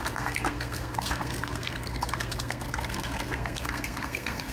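Golden retriever eating raw meat from a feeding bowl: irregular wet chewing and smacking, with many small clicks as its mouth works in the bowl.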